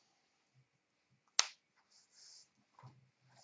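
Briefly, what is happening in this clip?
Small handling noises at a desk: a brief rustle.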